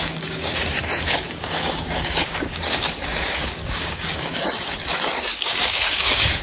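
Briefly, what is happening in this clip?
Dry fallen leaves and grass rustling and crunching under the feet of a walker and a dog on a leash, a string of small irregular crackles.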